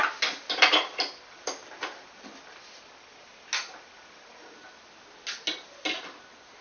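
Plastic LEGO Duplo bricks clicking and clacking as they are handled and pressed together. A quick run of clicks in the first second, then scattered single clicks.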